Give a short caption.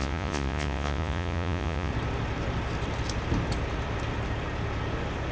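A motor vehicle's engine running steadily, with a few sharp clicks or knocks over it.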